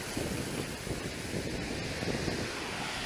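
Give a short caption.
Ocean surf washing in around the legs of someone wading in the shallows, a rushing, fizzing wash of foam, with wind buffeting the microphone.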